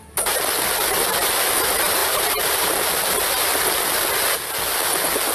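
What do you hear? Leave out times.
A few knocks and clinks of a wooden spatula on a stainless steel pot.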